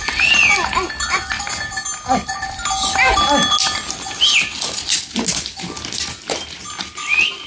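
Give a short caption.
A herd of goats and sheep bleating again and again.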